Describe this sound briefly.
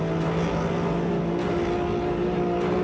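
Racing powerboat engine at full throttle over a noisy rumble.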